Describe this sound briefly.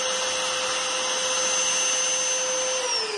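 Flama 1667FL water-filter vacuum cleaner running in blower mode, with its hose on the exhaust outlet: a steady motor whine over rushing air.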